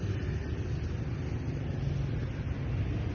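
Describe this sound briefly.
Busy street traffic of motorbikes and scooters, their small engines running and passing close by in a steady low rumble.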